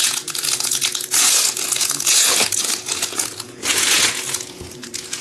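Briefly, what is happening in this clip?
Foil trading-card pack wrappers being torn open and crinkled by hand, in repeated bursts of rustling.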